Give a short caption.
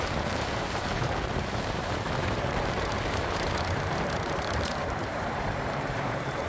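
Wind rushing over the microphone, with tyre and road noise, from an electric motorcycle riding at about 55–60 km/h. The noise is a steady, even rush with a low rumble underneath, and no engine note.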